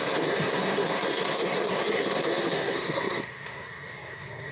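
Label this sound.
rotary snowplow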